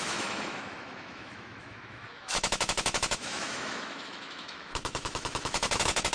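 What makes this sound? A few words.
machine gun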